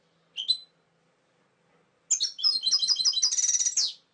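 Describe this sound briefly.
Domestic canary singing.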